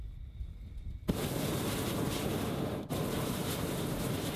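Hot-air balloon's propane burner firing: a loud rushing hiss that starts suddenly about a second in, breaks off for an instant about three seconds in, then carries on.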